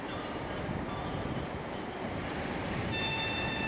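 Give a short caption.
A slow-moving passenger train of vintage coaches hauled by Class 47 diesel D1755 rolls steadily through the station pointwork, its wheels clacking and rumbling.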